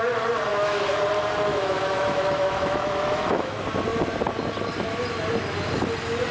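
Motorbike engine running at riding speed: a steady humming tone that drops a little in pitch about halfway through, over rough, gusty road and wind noise on the microphone.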